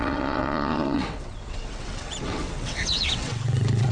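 An African buffalo bellows, a long drawn-out call that drops in pitch and stops about a second in. Near the end a lion's low growl starts up.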